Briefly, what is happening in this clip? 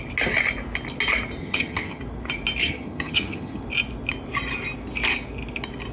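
Light metallic clinks and clicks of a ceiling fan's metal switch housing cap being handled and fitted, irregular throughout.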